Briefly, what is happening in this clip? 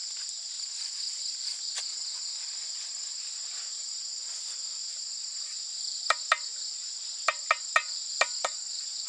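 A steady chorus of insects, shrill and unbroken throughout. Over it come scattered sharp taps and scrapes of a steel trowel on mortar and concrete blocks as the blocks are set.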